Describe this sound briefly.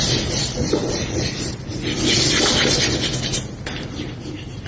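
Fingertips rubbing shaving-soap lather into stubble on the face as a pre-shave, a faint wet rubbing that comes in short bouts with brief pauses between them.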